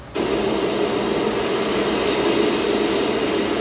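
Amazon Echo Spot's built-in speaker starting to play a streamed Amazon Prime video's soundtrack: a steady, noisy drone that comes in suddenly about half a second in.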